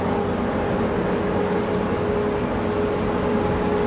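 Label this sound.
engine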